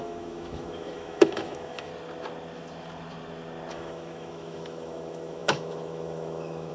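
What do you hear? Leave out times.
Cordless drill driving screws into a wooden frame.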